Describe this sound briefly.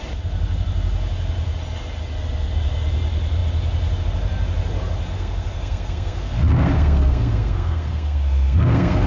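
2015 Mercedes-Benz S550 Coupe's 4.7-litre twin-turbo V8 idling, heard at the exhaust tips.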